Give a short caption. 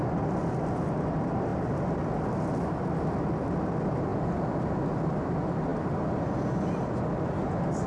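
Steady cabin noise of a Boeing 737-300 at cruise, heard inside the cabin: the even rush of air along the fuselage over a low, constant hum from its CFM56-3 turbofan engines.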